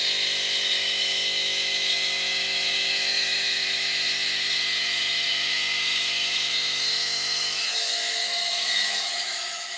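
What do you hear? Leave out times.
OSC-Titan 5-axis CNC bridge saw's water-cooled diamond blade cutting a stone slab: a loud steady whine made of many held tones.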